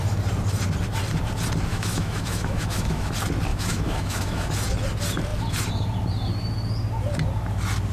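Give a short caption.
A screwdriver bit turning small screws into the metal diaphragm plate of a vintage Sprayit diaphragm airbrush compressor.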